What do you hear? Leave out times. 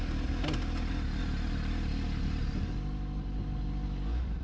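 Motor vehicle engine running on the road.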